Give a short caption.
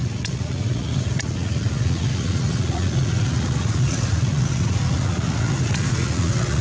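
A steady, loud low rumble with a noisy hiss over it, like engine traffic or wind on the microphone.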